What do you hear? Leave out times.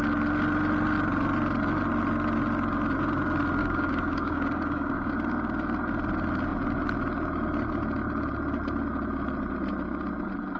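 Motorcycle engine running under way, heard from a handlebar-mounted camera.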